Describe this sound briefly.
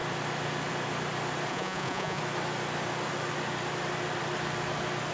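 Tominaga TRE-1700D radial arm drill running while its arm is power-lowered down the column: a steady motor hum with a low tone and no knocks.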